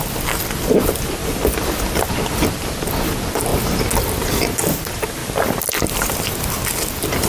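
Close-miked chewing of a mouthful of steak-and-cheese quesadilla: soft, irregular wet mouth clicks and smacks, with one louder click about six seconds in.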